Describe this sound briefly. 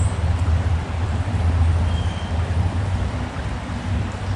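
Steady rushing outdoor forest ambience.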